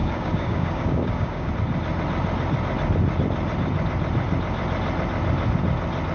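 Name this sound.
truck engine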